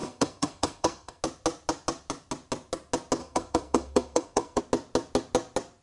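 A spoon tapping rapidly and steadily on model railway track, about six taps a second, with a brief pause near the end. The tapping vibrates loose ballast off the sleepers so it settles between them.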